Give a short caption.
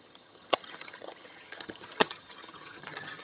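Footsteps through forest undergrowth: ferns and brush rustling with scattered sharp snaps of sticks underfoot.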